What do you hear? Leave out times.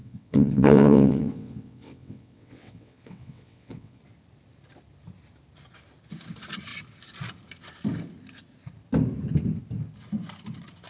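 Split firewood logs being handled and tossed onto a pile: a series of irregular dull thunks and knocks.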